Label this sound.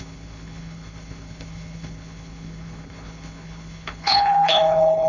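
doorbell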